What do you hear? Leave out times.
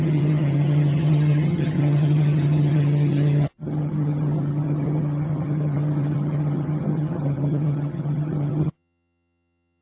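A fishing boat's engine running under way, a loud, steady drone heard from on deck, over the rush of water.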